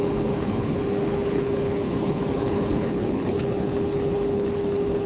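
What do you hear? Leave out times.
Cabin noise of an Airbus A320 descending on approach, heard from a window seat over the wing: a steady rush of jet engine and airflow with one constant tone in it.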